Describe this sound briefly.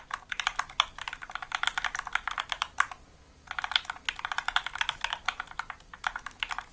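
Continuous typing on a YMDK Wings aluminium Arisu-layout custom mechanical keyboard with an integrated plate, lubed H1 linear switches (Krytox 205g0, Deskeys films) and GMK Umbra keycaps. It makes a dense stream of keystroke clacks.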